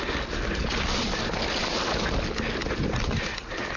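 Mountain bike rolling fast down a dirt trail: wind rushing over the camera microphone with low rumble, tyre noise on dirt and leaves, and frequent knocks and rattles from the bike over bumps.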